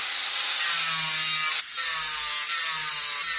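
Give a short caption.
Angle grinder fitted with a saw-chain carving disc cutting into a wooden block, the motor's whine wavering in pitch as the load on it changes, with a few sharp knocks.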